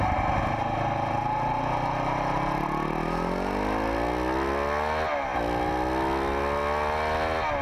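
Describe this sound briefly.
1991 Suzuki GS400E's air-cooled 400 cc parallel-twin engine with a one-off silencer, heard from a camera mounted on the bike. It runs at low speed with small throttle changes.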